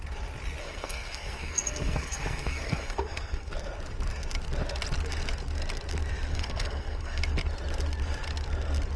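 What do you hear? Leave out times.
Cyclocross bike being ridden: a steady low rumble of wind on the microphone with scattered small rattles and clicks from the bike.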